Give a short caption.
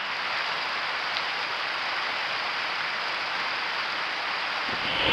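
Trail camera's own recording: a steady hiss of microphone noise and outdoor air with a thin, steady high whine, its level and tone shifting in blocks.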